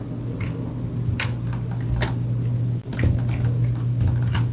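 Irregular clicks and taps of a computer keyboard and mouse in use, over a steady low electrical hum.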